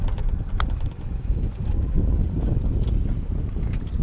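Wind buffeting the microphone as a steady low rumble, with one light sharp click a little under a second in: a wedge striking a golf ball on a short chip shot.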